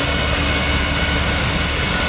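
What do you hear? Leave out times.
Rover 1S60 gas turbine engine, about 60 hp, running steadily under load with a high whine as it powers the tractor and rear rototiller.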